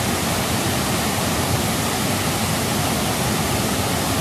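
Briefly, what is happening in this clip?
Fast-flowing white water rushing and churning, a steady, unbroken wash of noise.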